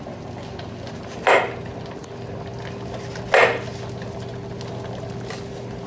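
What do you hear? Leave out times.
Kitchen knife slicing through a tomato and knocking on a wooden cutting board.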